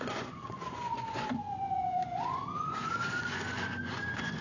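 A siren wailing: its pitch falls slowly for about two seconds, swings back up and climbs slowly, then starts to fall again near the end. A sharp click about one and a half seconds in, with light rustling.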